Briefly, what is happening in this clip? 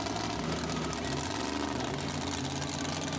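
Big-engined mega mud trucks running hard under load in a truck tug of war.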